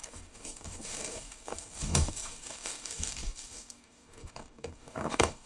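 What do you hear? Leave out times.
Plastic shrink-wrap and packaging crinkling and tearing as a sealed cardboard box is unwrapped and opened, with sharp snaps and clicks throughout.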